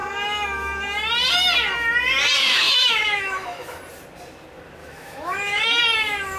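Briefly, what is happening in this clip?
Two cats in an aggressive standoff, yowling at each other: long, drawn-out yowls that rise and fall in pitch.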